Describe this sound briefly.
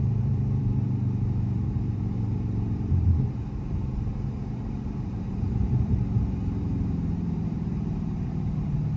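Dodge Charger Scat Pack's 392 (6.4-litre) HEMI V8, heard from inside the cabin.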